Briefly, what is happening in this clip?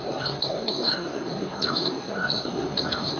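Rainforest ambience of birds and insects.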